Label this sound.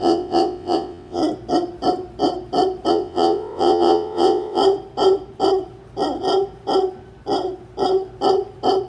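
howler monkey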